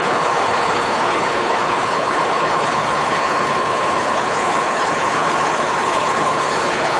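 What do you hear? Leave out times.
Loud, steady din of a container ship's engine room: the diesel engines and auxiliary machinery running.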